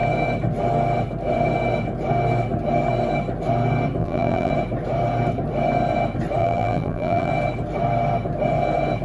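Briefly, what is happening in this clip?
Electrolux LT12F 12 kg top-loading washing machine agitating a load in soapy water: a steady mechanical hum with a rhythmic sloshing of water and clothes as the agitator swings back and forth.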